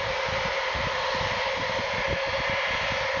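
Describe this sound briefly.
Boeing 707's four Pratt & Whitney JT3D turbofans running at taxi power as the jet rolls along the taxiway. It is a steady, loud engine whine with a strong humming tone and higher tones above it, over an uneven low rumble.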